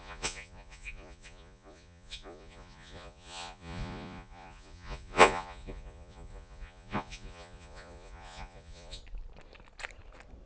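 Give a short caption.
Close-miked eating of fufu dipped in ogbono soup: chewing and wet mouth sounds.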